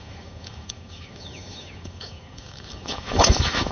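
A driver striking a golf ball off the tee: a single sharp crack near the end, the loudest sound here, followed by a short trailing tail.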